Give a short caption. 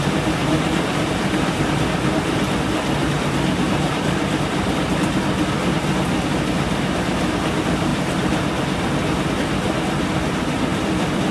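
Samsung top-loading washing machine running through a cycle with a load of towels: a steady motor hum with the drum turning.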